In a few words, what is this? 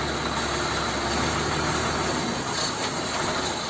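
engine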